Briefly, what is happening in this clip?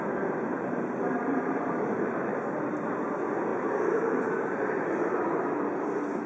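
Steady city ambience from a busy crossing: a continuous wash of traffic and crowd noise with indistinct voices mixed in, unchanging throughout.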